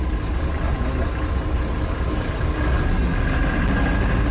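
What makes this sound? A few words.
truck engine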